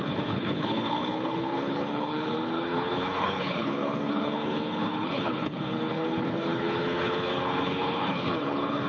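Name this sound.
motorcycle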